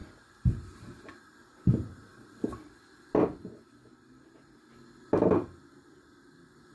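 Wooden rolling pin knocking and thudding on a kitchen worktop as chapati dough is rolled out: a handful of irregular knocks, the two loudest about halfway and near two-thirds through.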